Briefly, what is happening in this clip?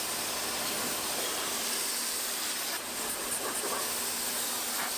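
Pressure washer jetting water over a car's engine bay to clean it: a steady hiss of spray with a low hum underneath.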